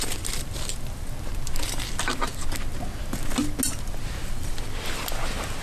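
Long metal tongs clicking and scraping among the coals around a cast-iron skillet on a campfire, in a few scattered sharp clicks.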